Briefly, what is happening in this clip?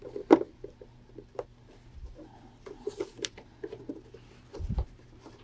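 Hands handling and pinning quilt binding fabric: irregular light rustles and small clicks.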